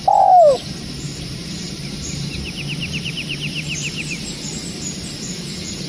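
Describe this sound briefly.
Spotted dove cooing.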